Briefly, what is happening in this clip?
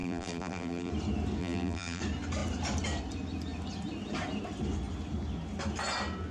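Irregular sharp clinks and knocks, about ten of them at uneven gaps.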